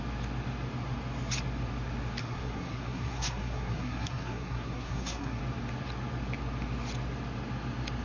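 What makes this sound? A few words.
trading cards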